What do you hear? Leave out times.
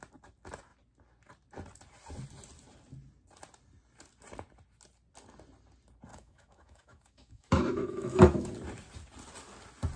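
Tape and wrapping coming off a rolled diamond painting canvas: faint, scattered crinkling and tearing.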